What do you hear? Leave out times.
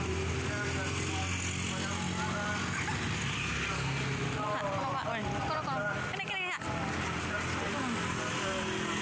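Engines of approaching vehicles running steadily.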